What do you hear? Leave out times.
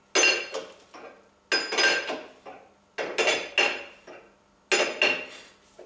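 Sharp metallic clanks from a steel chain-and-lever body-pulling rig being worked by hand.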